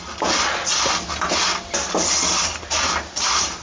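Flat spatula scraping the sides of an aluminium kadai as it tosses frying raw banana slices, in repeated scraping strokes about two a second.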